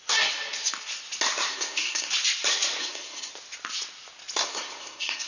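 Tennis doubles point in play: sharp racket-on-ball strikes about one and a half seconds in and again about four and a half seconds in, amid a busy patter of players' footsteps and shoe scuffs on the court.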